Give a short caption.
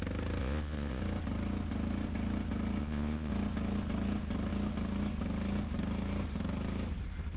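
Four-wheeler (ATV) engine running under way, with a steady fast clatter and rattle over it.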